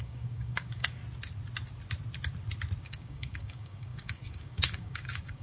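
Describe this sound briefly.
Light, irregular clicks and taps of hands handling small plastic kit parts and wires.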